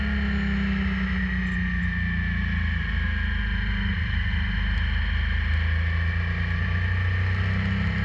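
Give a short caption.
Motorcycle engine running steadily while cruising, picked up by a camera mounted on the bike.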